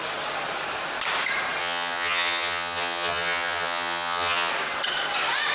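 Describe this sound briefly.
Badminton rally.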